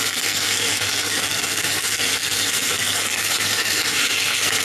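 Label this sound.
frying steak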